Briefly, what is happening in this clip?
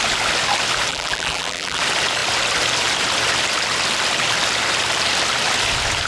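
Garden koi pond waterfall splashing, a steady even rush of falling water.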